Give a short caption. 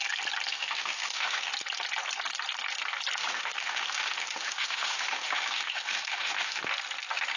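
Spring rolls deep-frying in hot oil, a steady crackling sizzle.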